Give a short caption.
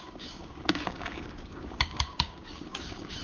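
Metal spoon stirring a large aluminium cooking pot, clinking and knocking against its side several times.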